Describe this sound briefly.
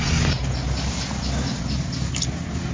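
A motor engine running steadily with a low hum, its pitch shifting slightly a couple of times, and a few faint clicks over it.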